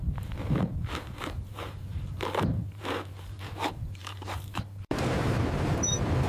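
Camel biting at a rough ball, a string of irregular crunches. About five seconds in this cuts off abruptly and a steady low rumble takes over.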